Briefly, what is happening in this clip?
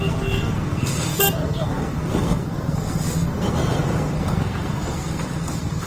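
Single-cylinder KTM Duke motorcycle engine running steadily at low speed in slow city traffic.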